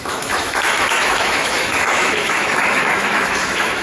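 An audience of students clapping, with the applause building about half a second in.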